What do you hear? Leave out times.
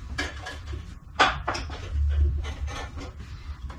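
Clicks and knocks as the plastic blade-tension release lever and knobs on a Makita LB1200F bandsaw's metal upper housing are worked by hand, several sharp ones spaced irregularly, over a low rumble.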